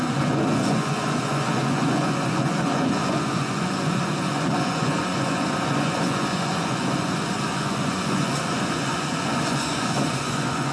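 A car driving on a road, heard from inside the cabin: steady engine and tyre noise.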